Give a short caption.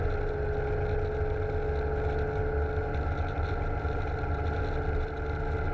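BMW K1600 GTL's inline-six engine running at a steady cruise while riding, its note shifting only slightly in pitch, under a heavy low rumble of wind on the bike-mounted camera.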